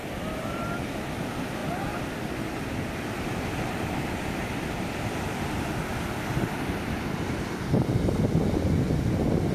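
Sea surf breaking and washing up the shore in a steady rush, with wind buffeting the microphone; the rumble grows louder about seven and a half seconds in.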